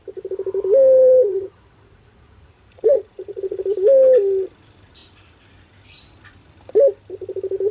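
Barbary dove (puter) of the long-voiced 'pelung' type cooing three times, about every three and a half seconds. Each coo opens with a short rising note, runs into a fast stuttering series of pulses, and ends in a long drawn-out note that drops in pitch.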